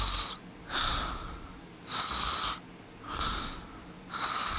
13-Woman snoring (voice)-210819 2208
A woman snores and snorts whilst sleeping.